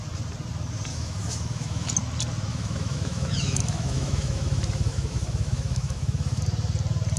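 Steady low rumble throughout, with a brief high chirp falling in pitch about four seconds in and a few faint clicks.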